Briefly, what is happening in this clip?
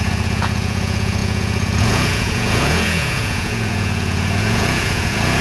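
Honda Varadero 125's V-twin four-stroke engine running through its standard exhaust, idling and revved in about five quick blips that rise and fall in pitch.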